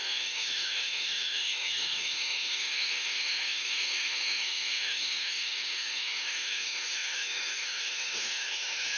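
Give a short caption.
Electric angle grinder running with its disc pressed against a steel knife blade: a steady, loud, high-pitched grinding of metal.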